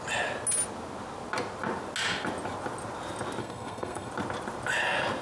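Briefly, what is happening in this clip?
Small metallic clicks and scrapes of a screwdriver working the mounting screw of a wall switch in its electrical box.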